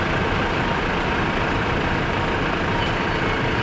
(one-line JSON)
{"title": "Zhishan Rd., Taimali Township - Street corner", "date": "2014-09-05 10:58:00", "description": "Street corner, next to the convenience store, Parking\nZoom H2n MS +XY", "latitude": "22.61", "longitude": "121.01", "altitude": "15", "timezone": "Asia/Taipei"}